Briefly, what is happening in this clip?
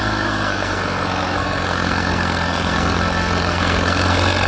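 Swaraj 855 FE tractor's three-cylinder diesel engine working hard, pulling a heavily loaded trolley through soft sand. Its steady note grows gradually louder.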